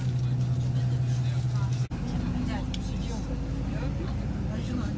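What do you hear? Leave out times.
Vehicle engine and road noise heard from inside a moving vehicle.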